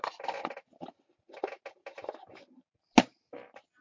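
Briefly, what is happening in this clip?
Trading-card boxes and packaging being handled: rustling and scraping.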